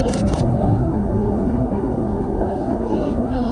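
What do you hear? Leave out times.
Antonov An-124's four turbofan engines heard from a distance as a steady low rumble, slowly fading as the freighter climbs away after takeoff.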